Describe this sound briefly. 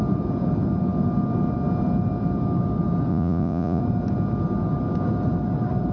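Cabin noise inside an Embraer 190 on approach: a steady loud rush of air and engine rumble from its GE CF34-10E turbofans, with a steady engine whine that wavers slightly in pitch.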